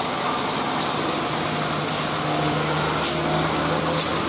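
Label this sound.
bus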